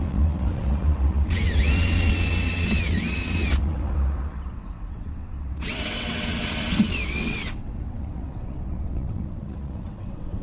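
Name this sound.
drill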